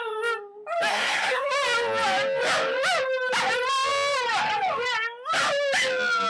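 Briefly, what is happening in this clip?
Scottish terriers howling: first one dog's long, steady howls.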